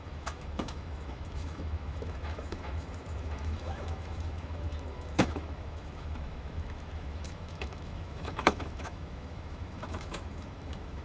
觀音亭海濱公園, Magong City - In front of the temple
In front of the temple
Zoom H6+Rode NT4
Penghu County, Taiwan, 23 October